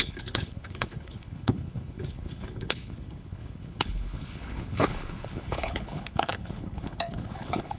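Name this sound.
pouring water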